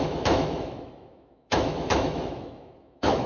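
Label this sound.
rifle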